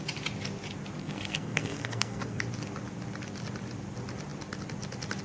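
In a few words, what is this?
cat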